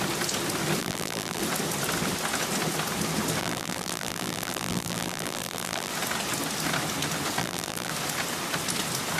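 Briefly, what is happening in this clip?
Heavy thunderstorm rain falling steadily, with many close drops ticking.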